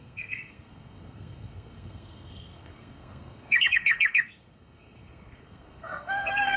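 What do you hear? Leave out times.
Female yellow-vented bulbul (trucuk) calling.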